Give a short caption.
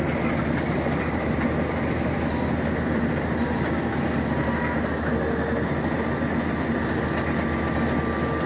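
Rice combine harvester running steadily while harvesting, its engine hum mixed with the drone of the header and threshing machinery. Its held tones shift a few times.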